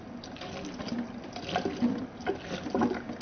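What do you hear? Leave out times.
A thin stream of water pouring from a gooseneck kettle spout into a stainless steel sink, splashing irregularly around the drain.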